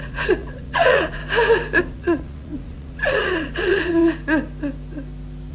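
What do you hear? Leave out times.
A woman sobbing.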